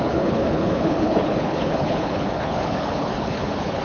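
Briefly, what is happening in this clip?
Steady outdoor creekside noise with a small bird calling several times in quick runs of short high notes, and a few sharp clicks.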